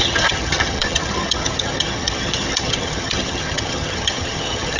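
A run of sharp hand slaps from a line of high fives, about ten, irregularly spaced.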